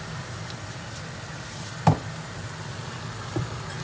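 Onions and eggplant frying in palm oil in a wok, a steady sizzle, with one sharp knock about halfway through and a fainter tick near the end.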